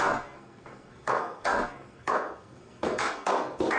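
Slow clap by a small group: single hand claps about a second apart at first, quickening into faster, overlapping clapping in the last second.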